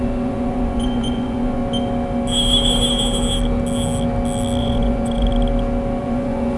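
Haas VF-2SS CNC vertical mill running with a steady hum while it runs an automatic probing cycle with its spindle probe. High-pitched whines start and stop in short spells, the longest about two seconds in, as the axes move the probe over the part.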